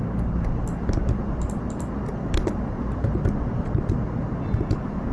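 Computer keyboard keystrokes: faint, irregular clicks, some in quick pairs and clusters, as a block of code is copied and pasted.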